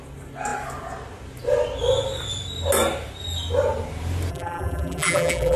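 A dog giving several short yips a second or so apart, with a metal ladle clinking twice against a steel pot.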